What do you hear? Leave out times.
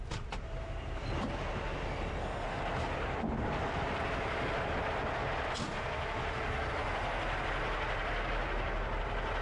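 Kenworth dump truck's diesel engine running steadily.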